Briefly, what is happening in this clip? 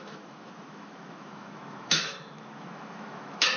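Hand-held aviation tin snips cutting through a thin sheet-metal wall stud: a string of irregular sharp metallic snaps and crunches.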